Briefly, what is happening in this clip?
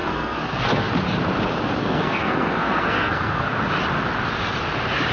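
Steady wash of surf and wind noise, broken by a few sharp knocks.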